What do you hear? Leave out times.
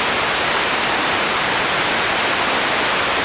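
Loud, steady hiss of static from an analog FPV video receiver that has lost the drone's video signal, cutting in suddenly.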